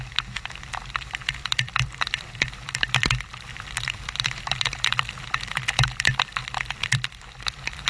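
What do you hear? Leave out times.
Thunderstorm rain, with drops hitting close to the microphone as rapid, irregular sharp ticks, over a faint low steady hum.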